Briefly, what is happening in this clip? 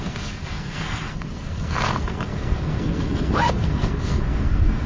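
A car driving, with a steady low rumble of engine and road noise and a few sharp knocks.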